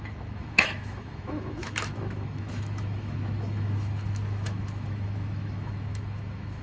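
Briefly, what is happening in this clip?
Scattered metallic clinks and rattles as an engine is shifted on its lift and worked into a van's engine bay.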